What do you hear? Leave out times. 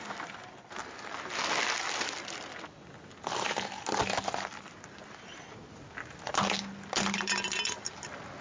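Car tyre rolling slowly over things and crushing them: crackling and crunching with several sharp cracks of breaking plastic.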